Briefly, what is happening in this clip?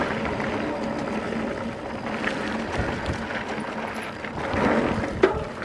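Mountain bike being ridden over a dirt trail: steady tyre and wind noise with frequent sharp knocks and rattles from bumps.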